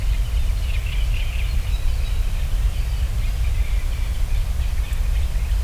Berlin, Buch, Mittelbruch / Torfstich - wetland, nature reserve
03:00 Berlin, Buch, Mittelbruch / Torfstich 1
Deutschland, 19 June 2020, 03:00